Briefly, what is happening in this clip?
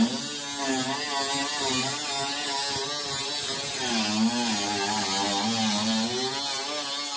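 Flex 24-volt brushless cordless angle grinder with a cutoff wheel cutting through car-body sheet steel. Its motor whine dips and recovers in pitch again and again as the wheel loads up in the cut, over the hiss of the cutting.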